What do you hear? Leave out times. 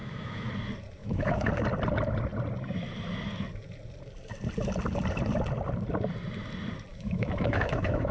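Scuba diver's regulator breathing heard underwater.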